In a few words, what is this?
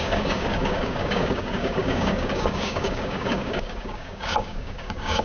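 kitchen knife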